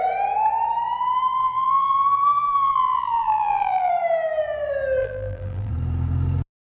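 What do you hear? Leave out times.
Fire truck siren wailing.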